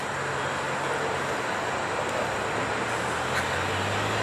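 Red Ford Mustang Shelby GT500's supercharged V8 running at low revs as the car rolls slowly forward: a low, steady rumble that grows gradually louder.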